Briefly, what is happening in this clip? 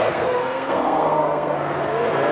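Lamborghini V12 supercar engine revving hard, its note climbing in three separate pulls.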